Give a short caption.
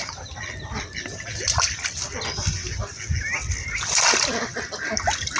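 Feet splashing and sloshing through shallow water and wet grass.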